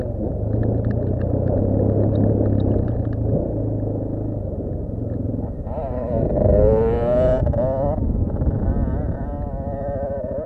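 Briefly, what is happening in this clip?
Single-cylinder off-road engine running under load as the rider crosses rough ground, its revs rising and falling.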